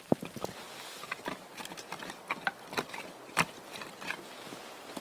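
Irregular sharp wooden knocks and crunches of split firewood being worked and handled, with the loudest knocks about a third of half a second in, near half a second in and about three and a half seconds in.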